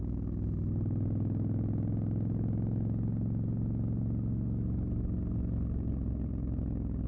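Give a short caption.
Triumph Scrambler 1200 XC's 1200 cc parallel-twin engine accelerating.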